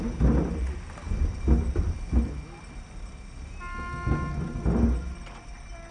Severodvinsk, Russia - railway crossing
Railway crossing.
Железнодорожный переезд, предупреждающий сигнал и проезд поезда.
Severodvinsk, Arkhangelsk Oblast, Russia, 6 January 2013, ~16:00